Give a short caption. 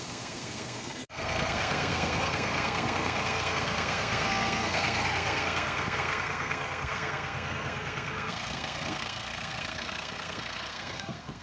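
Diesel farm machinery running.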